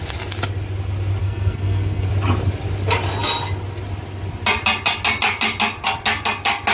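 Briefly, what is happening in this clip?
Stick arc welding on a steel refrigerant cylinder.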